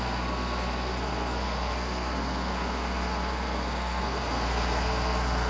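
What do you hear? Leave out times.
Bucket truck engine running steadily while the boom is worked.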